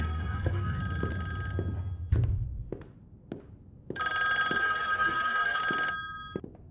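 Desk telephone bell ringing twice, each ring about two seconds long with a pause of about two and a half seconds between them. Under it, slow, evenly spaced footsteps on a hard floor, and a dull thud about two seconds in.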